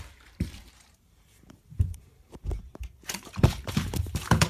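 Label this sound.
footsteps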